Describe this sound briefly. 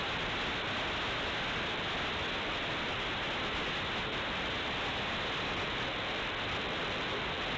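Loud, steady static-like hiss with no beat, tone or voices standing out.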